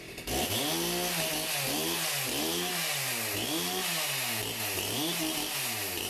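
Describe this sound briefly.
Stihl MS 361 two-stroke chainsaw being pull-started.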